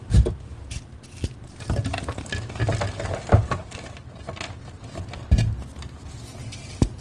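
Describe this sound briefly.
Dyed, glitter-coated reformed gym chalk blocks crushed and crumbled by hand: irregular soft crunching and crackling.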